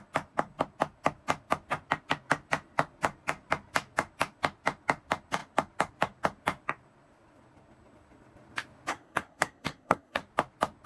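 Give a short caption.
Wooden mallet pounding a leather insole on a stone slab.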